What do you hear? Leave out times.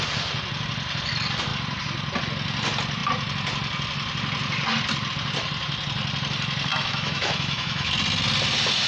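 A small engine, that of a mobile concrete block-making machine, runs steadily at an even low pitch.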